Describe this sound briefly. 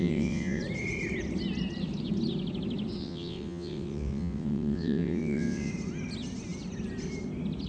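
Small garden birds chirping and singing in short phrases over a steady low hum.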